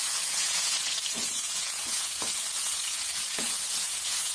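Cut okra pieces sizzling steadily as they fry in hot oil in a pan, with a few light taps of a spatula stirring them.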